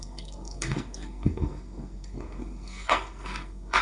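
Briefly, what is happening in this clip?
Metal tongs lifting boiled pork belly out of a pot of broth, broth dripping back into the pot.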